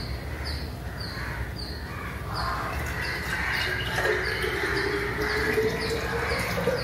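Lime-ginger syrup poured from a steel pan through a plastic funnel into a glass bottle: a faint trickle and splash starts about two and a half seconds in, with a low tone that rises slightly as the bottle fills. A short, high chirp repeats about twice a second throughout.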